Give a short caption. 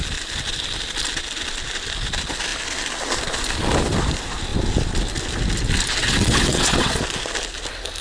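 Mountain bike ridden over packed snow: the tyres crunch and rumble on the snow.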